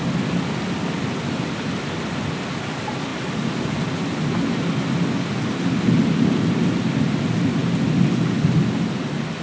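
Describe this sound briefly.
Steady rain falling in a forest.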